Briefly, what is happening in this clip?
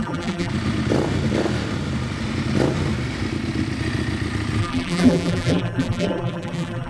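Ducati 1198's L-twin engine running at idle.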